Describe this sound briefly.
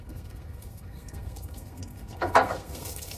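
Diesel fuel dripping and trickling from a loosened fitting under a fuel tank into a plastic tub below, with scattered small drips.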